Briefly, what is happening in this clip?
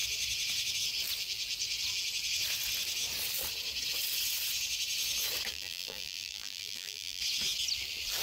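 A steady, high insect chorus with scattered knocks, clicks and rustles from a bundle of freshly cut wooden poles being tied and handled.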